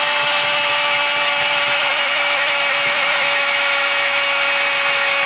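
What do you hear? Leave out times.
Arena crowd cheering a goal, with a long steady horn note held over the noise right through, its pitch sagging slightly.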